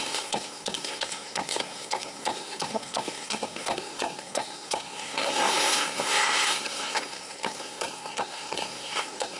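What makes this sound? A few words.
chopping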